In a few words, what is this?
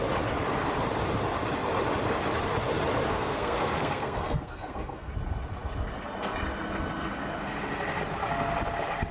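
train horn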